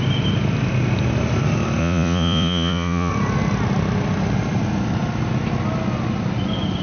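Traffic climbing a steep hill road: heavy trucks and motorcycles running under load in a steady rumble. Three short high-pitched tones sound above it.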